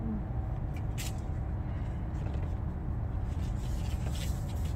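Disposable plates and their wrapping rustling and crinkling as gloved hands separate them, in a few short crisp bursts about a second in and again toward the end.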